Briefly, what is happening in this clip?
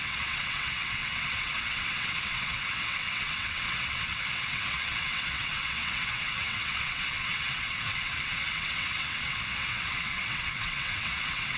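A car being driven at speed along a country road: steady rushing wind and road noise with a low rumble underneath, unchanging throughout.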